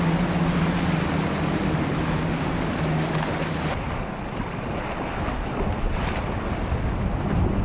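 Outboard engines of center-console boats running at speed, a steady low drone over rushing water and wave noise, with wind buffeting the microphone. About three and a half seconds in, the sound cuts to a second boat, a Yellowfin with twin Mercury outboards, and the engine note fades under the water and wind hiss before coming back near the end.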